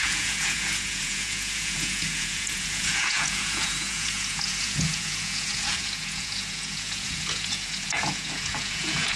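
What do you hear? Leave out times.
Fried potato wedges still sizzling in hot oil in a nonstick frying pan just taken off the heat, a steady hiss. Over it come scattered scrapes and knocks of a plastic slotted spatula against the pan as the potatoes are scooped out into a pot.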